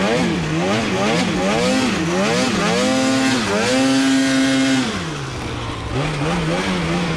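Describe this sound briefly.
Polaris Khaos Slash 9R snowmobile's two-stroke twin engine revving up and down over and over as the throttle is worked.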